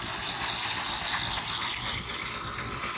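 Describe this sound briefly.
A small engine running steadily in the background.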